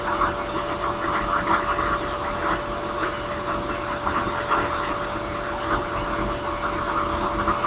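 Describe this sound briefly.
Drill press spinning a sanding drum, its motor running with a steady hum. A briar pipe bowl is held against the drum, and the rasp of the sanding rises and falls as the wood is worked.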